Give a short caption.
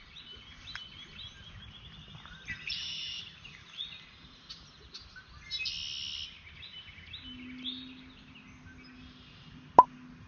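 Songbirds singing in spring woodland.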